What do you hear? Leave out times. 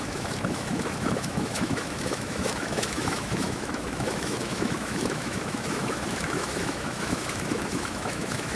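Motorboat engine running steadily while towing, with wind buffeting the microphone and water rushing past.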